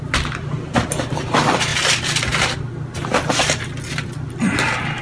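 Rustling and clattering as fishing tackle is pulled out of a backpack's top compartment: packs of soft plastic baits and small plastic tackle boxes handled and set down one after another, in a string of short irregular knocks and crinkles.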